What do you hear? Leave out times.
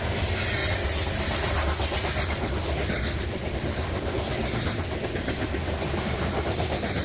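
Loaded BNSF covered hopper cars of a grain train rolling past close by: a steady low rumble with wheels clicking over the rail joints.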